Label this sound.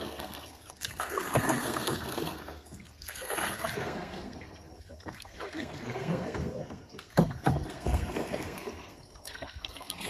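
paddle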